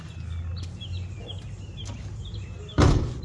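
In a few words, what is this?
car door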